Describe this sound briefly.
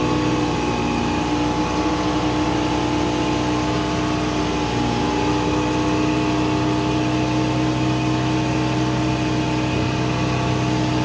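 Old log skidder's engine running steadily, heard from the operator's cab.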